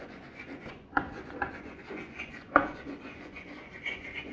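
Chalk writing on a blackboard: irregular scratchy strokes with a few sharper taps as letters are formed.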